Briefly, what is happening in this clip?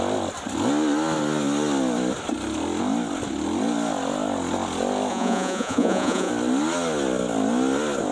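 Enduro dirt bike engine revved in repeated short bursts, its pitch rising and falling again and again, as the rider throttles through a rocky, technical trail.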